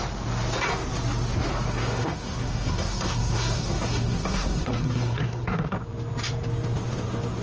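Food-prep handling: light knocks and clatters of burger buns being stacked and laid on a plastic cutting board, over a steady low hum.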